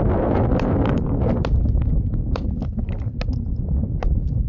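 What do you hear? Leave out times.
A hammer striking stone to break up a rock.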